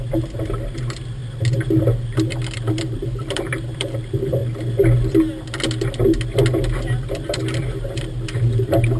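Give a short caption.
A small motorboat's engine running steadily with an even, ticking hum, while short knocks and splashes of choppy water hit the hull.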